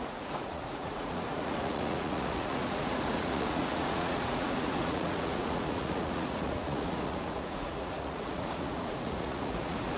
Bourg-l'Évêque - La Touche - Moulin du Comte, Rennes, France - Ecluse du canal
De temps à autre, l'écluse est ouverte de telle manière qu'elle fait le bruit de la marée.
From time to time, the lock is opened in such a way that it sounds like the flow and ebb of the tide.